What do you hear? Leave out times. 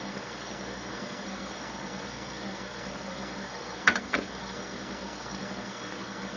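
Chicago Electric wet tile saw running with a steady motor hum.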